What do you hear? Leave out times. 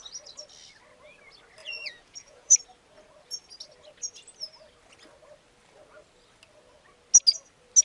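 European goldfinch calling from a decoy cage: short, sharp, high chirps and twitters in scattered groups.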